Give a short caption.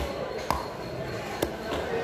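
A heavy long-bladed knife chopping through a large grouper onto a thick chopping block.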